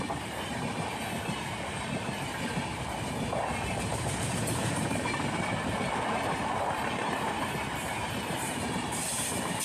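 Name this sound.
train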